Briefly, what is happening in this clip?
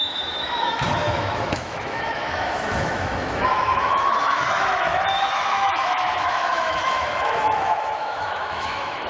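Indoor volleyball play echoing in a gym: the ball being struck again and again.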